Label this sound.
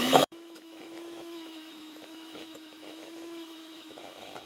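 hand mixer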